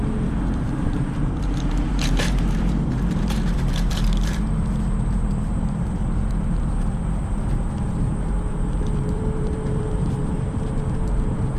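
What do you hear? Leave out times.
Electric scooter riding over pavement: a steady low rumble of the wheels and wind on the microphone.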